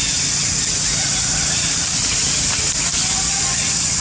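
Steady outdoor background noise: a high hiss with a low rumble underneath, and a single click a little over two and a half seconds in.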